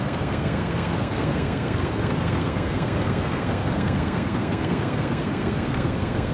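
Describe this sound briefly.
Ocean wind and heavy rain: a steady, unbroken rushing noise with a deep low rumble beneath it.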